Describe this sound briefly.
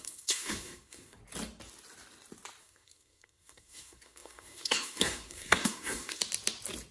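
Hands squeezing and kneading a large lump of glossy slime: sticky squishing with rapid little clicks and pops from air pockets.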